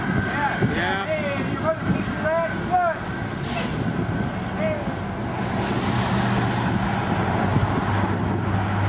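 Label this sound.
traffic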